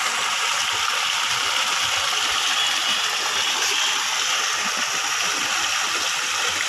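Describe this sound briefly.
Fast-flowing rainwater gushing and splashing steadily into a set fine-mesh fishing net.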